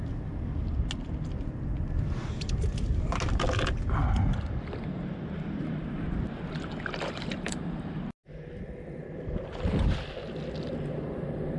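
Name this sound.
fish splash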